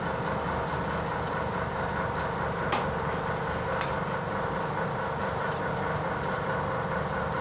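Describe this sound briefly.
Blacksmith's hammer striking a red-hot iron bar on a steel workbench.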